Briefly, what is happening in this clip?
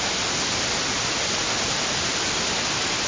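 Steady, unchanging static-like hiss, stronger in the high range than the low, with no tones or rhythm.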